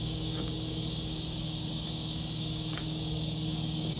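Two faint metal clicks as a crescent wrench works on a battery terminal, over a steady low hum and a constant high insect buzz.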